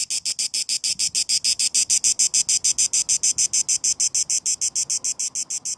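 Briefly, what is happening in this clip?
Cicada singing.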